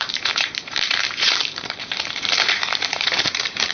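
Ink cartridge's sealed wrapper being torn open at its tear notch and crinkled as the cartridge is worked out of it: a dense, irregular crackle, with one sharp crack about a second in.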